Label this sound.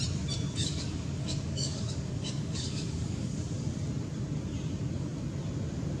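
bird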